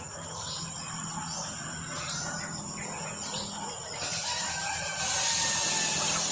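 A rooster crowing, heard over a steady high insect chirring that grows louder near the end.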